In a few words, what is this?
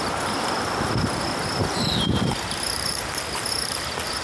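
insects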